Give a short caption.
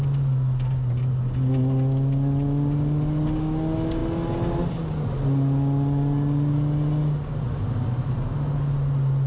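Ford Fiesta ST Mk6's 2.0-litre four-cylinder engine, fitted with a new aftermarket exhaust whose catalyst and mid-pipe have been replaced, heard from inside the cabin with the windows up. It is pulled hard through the gears.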